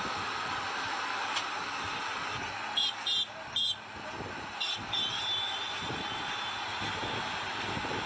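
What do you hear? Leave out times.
Steady heavy-vehicle noise from a slow-moving heavy-haulage truck and multi-axle modular trailer.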